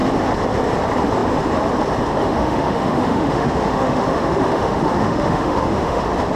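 Water pouring over a small cascade into a shallow stream: a steady rush of white water.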